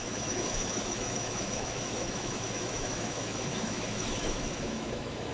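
Steady machine running noise with a thin, high steady whine that stops near the end.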